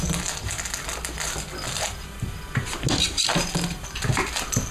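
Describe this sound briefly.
Five-week-old Cavalier King Charles Spaniel puppies play-fighting.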